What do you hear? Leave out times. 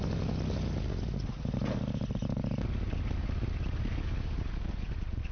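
Motorcycle engine running on the road with heavy wind rush on a helmet-mounted microphone, its note rising and falling slightly.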